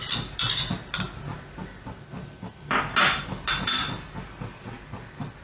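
A metal spoon clinking and scraping against an aluminium kadhai as ghee is scraped off into it: a quick run of clinks in the first second or so and a few more a little past three seconds in, then it goes quiet.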